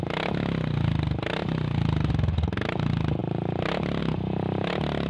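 Modified Royal Enfield Thunderbird's single-cylinder engine running, heard close at the exhaust silencer as a loud, steady low pulse, with several sharp cracks about once a second.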